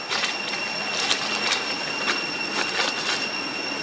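A steady high-pitched whine with a fainter tone above it over a constant hiss, and about ten short crackles and scuffs of dry leaves and stone as small macaques scramble over them.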